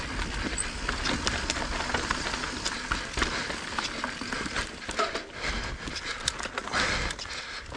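Mountain bike descending a dirt and rocky trail: knobby tyres rolling and crunching over dirt and stones, with many small knocks and rattles from the bike over a constant low rumble.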